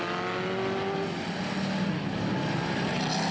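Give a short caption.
Several stock cars' engines racing on a dirt oval, their overlapping notes rising and falling as the cars accelerate and pass close by.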